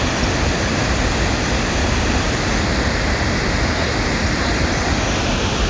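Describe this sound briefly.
River water pouring over a concrete weir: a loud, steady rush of falling water with no breaks.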